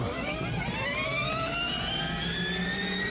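Electric drive motors of a 24 V ride-on toy tractor whining as they run up to speed, the pitch rising over the first couple of seconds and then holding steady. The tractor is running on a DeWalt power-tool battery through a step-up converter after the repair.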